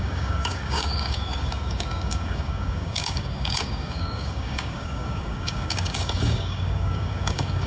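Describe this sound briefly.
Irregular sharp plastic clicks and knocks as a hard plastic Extreme Damage Tyrannosaurus rex toy figure is handled and its parts moved, over a low steady rumble.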